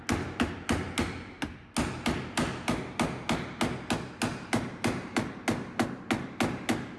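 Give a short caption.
Hammer blows on a wooden block held against the steel window frame of a Ford Explorer door.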